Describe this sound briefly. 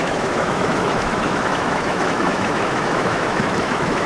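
Shallow stream running, a steady rush of water.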